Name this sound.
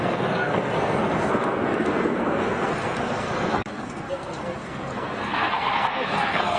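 jet aircraft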